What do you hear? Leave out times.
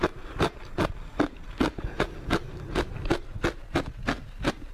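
Ice coated in matcha and milk powder being bitten and chewed.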